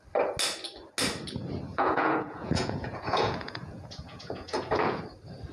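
Irregular knocks and clanks of a metal pan and ladle being handled on a gas stove, about ten sharp strikes with short ringing tails.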